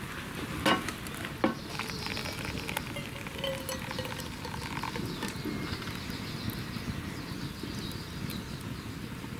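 Hot water poured from an aluminium mess tin into a drip-bag coffee filter on a mug: a soft, steady trickle of water soaking the grounds. A sharp knock about half a second in and a smaller one shortly after.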